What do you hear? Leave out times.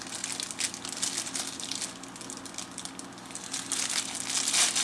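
Kitchen handling noises as dog food is prepared on the counter: irregular rustling, crinkling and light clinks and knocks over a steady low hum.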